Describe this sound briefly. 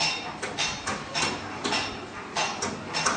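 Metal hand tools striking brick and masonry during demolition.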